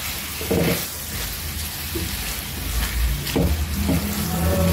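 Prawns in masala frying gently in a non-stick pan: a faint sizzle, with two short scrapes of a silicone spatula stirring through the pan. A low droning hum comes in after about three and a half seconds and grows louder near the end.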